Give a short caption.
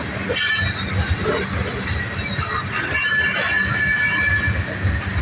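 Freight train of tank cars rolling past at close range: a steady rumble of steel wheels on rail, with thin, intermittent wheel squeals.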